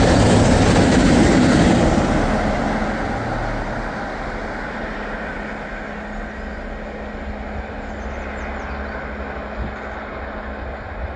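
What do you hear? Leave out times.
Class 52 'Western' diesel-hydraulic locomotive hauling a rake of coaches past at speed.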